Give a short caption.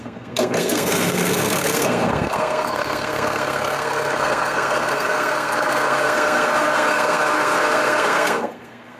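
Drill press bit cutting into a solid copper bar.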